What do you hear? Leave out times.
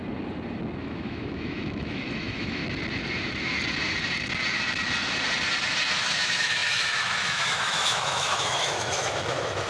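Jet engines of a Boeing 707-138 at takeoff power.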